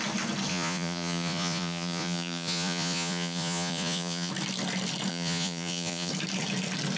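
Water running steadily from the spout of a bathroom wall mixer tap, turned on full.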